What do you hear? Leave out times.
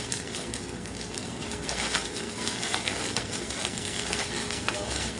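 Plastic bag crinkling faintly as crushed cookies are shaken and squeezed out of it into a glass bowl.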